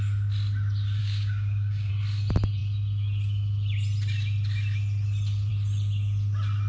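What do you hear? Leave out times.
Many birds calling over and over, with a steady low hum underneath.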